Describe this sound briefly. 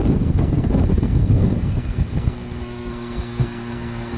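Wind buffeting the microphone.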